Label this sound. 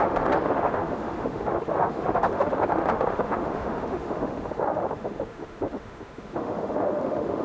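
wind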